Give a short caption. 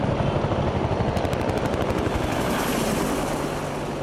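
A Jeep driving on a wet, snowy road, heard from inside the cab: a steady rumble of engine and tyre noise.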